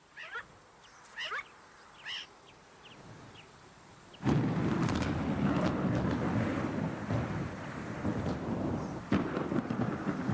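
Thunder: a sudden loud clap about four seconds in, then a long rumble, with a second sharp clap about nine seconds in. Before the thunder, a few short high chirps.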